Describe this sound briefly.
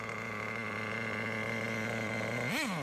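Nitro two-stroke engine of a Traxxas Jato 3.3 RC drag car.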